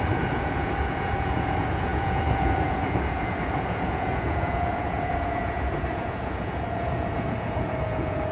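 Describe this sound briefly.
Interior running sound of an Odakyu 8000 series field-chopper-controlled electric train. The traction motor and gear whine falls steadily in pitch as the train slows, over a steady rumble of wheels on rail.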